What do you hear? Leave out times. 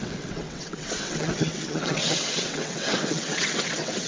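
Close rustling of grass and a fleece sleeve brushing through reeds as a pike is handled and lowered at the water's edge, with a few soft knocks.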